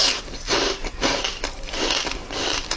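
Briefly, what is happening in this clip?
Teeth biting into and chewing a thin sheet of frozen passion fruit ice, with a continuous run of sharp crunches and crackles as the ice breaks up in the mouth.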